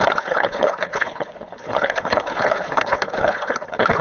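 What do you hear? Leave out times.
Mountain bike riding fast over a rough dirt singletrack, heard from a camera carried on the bike or rider: a steady clattering rattle of the bike and its tyres on the ground, full of sharp knocks, easing off briefly a few times.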